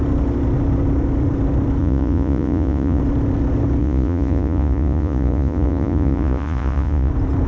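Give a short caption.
Motorcycle engine running at a steady cruising pitch, with heavy wind rumble on the microphone.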